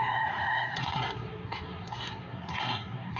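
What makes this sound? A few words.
rooster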